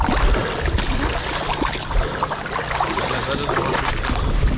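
Water splashing and lapping at the edge as a hooked trout is landed by hand, with wind rumbling on the microphone and a few small clicks of handling.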